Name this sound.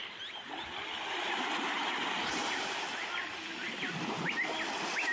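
waves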